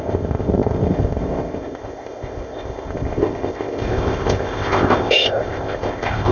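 Steady low rumble of a moving vehicle with wind noise on the microphone, and a brief high-pitched tone about five seconds in.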